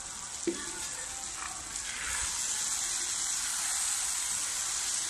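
Food sizzling in a frying pan: a steady hiss that swells about two seconds in and holds, with a light knock just under a second in.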